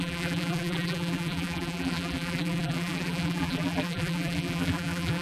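A small engine running steadily at an even idle, with faint voices in the background.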